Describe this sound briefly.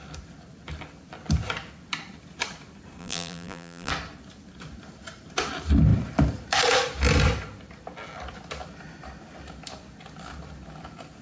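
Small screwdriver prying at the plastic snap-on cover of a ResMed Escape 2 CPAP machine: scattered sharp plastic clicks, taps and knocks as the blade works at the clips.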